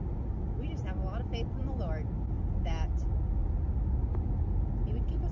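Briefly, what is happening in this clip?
A woman talking over the steady low rumble of a car on the road, heard inside the cabin.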